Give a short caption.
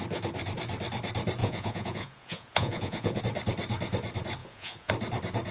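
A red-lacquered wooden fork being hand-sanded over its repaired crack with a small abrasive, in fast back-and-forth rubbing strokes.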